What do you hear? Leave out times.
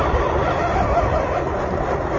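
GT Power simulated RC engine sound module playing a steady engine sound through the crawler's onboard speaker while the truck drives.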